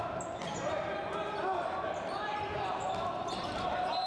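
Men's volleyball match in an echoing gym: several players' voices calling over one another, with a few sharp hits of the ball.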